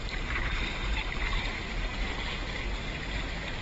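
Kayak paddles splashing and river water sloshing around inflatable kayaks, with a few small splashes in the first second and a half over a steady low rumble.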